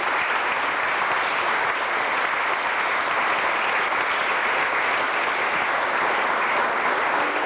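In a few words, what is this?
audience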